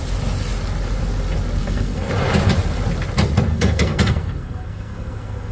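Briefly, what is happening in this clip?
Vehicle engines and clatter on a rough dirt road.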